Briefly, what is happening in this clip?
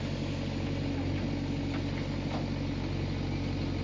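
JCB 3DX backhoe loader's diesel engine running steadily while the backhoe arm swings loads of mud.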